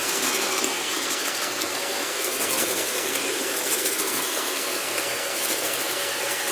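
Long kitchen knife sawing slices off a crusty round loaf of bread: a steady rasping hiss with faint repeated scraping strokes.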